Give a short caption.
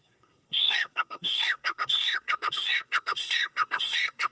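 Grey francolin calling.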